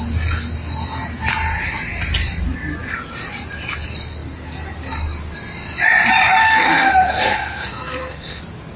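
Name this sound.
rooster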